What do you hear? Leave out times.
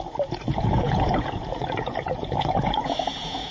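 Scuba regulator breathing heard underwater.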